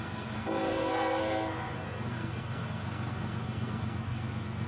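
Diesel freight locomotive sounding its air horn once, for about a second near the start: a chord of several tones. Under it runs the steady low rumble of the train.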